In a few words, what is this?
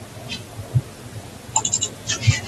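clicks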